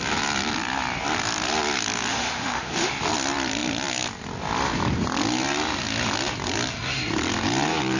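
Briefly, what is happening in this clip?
Motocross dirt bike engines revving hard, the pitch rising and falling again and again as the riders work the throttle through the sand.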